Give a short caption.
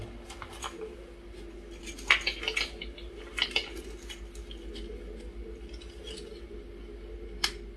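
Self-defence keychain handled in the hands: its metal rings and hard parts click and clink now and then, faint and irregular.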